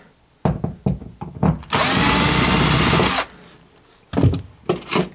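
Cordless drill-driver spinning out the screws of a double socket faceplate: one steady run of about a second and a half, ending about three and a half seconds in. A few clicks come before it and a few knocks after, as the faceplate is handled.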